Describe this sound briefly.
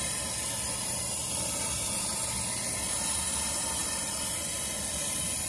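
Automatic car wash running.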